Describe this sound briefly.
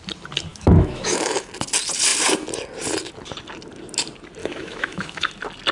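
Close-miked eating of instant ramen: loud wet slurps of noodles and broth, several times, with chewing and chopsticks clicking against a glass bowl in between.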